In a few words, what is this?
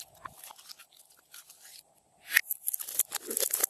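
slime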